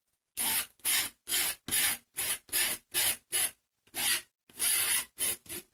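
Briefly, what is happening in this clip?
Palette knife scraping acrylic paint across the painting surface in short, repeated strokes. The first strokes are soft.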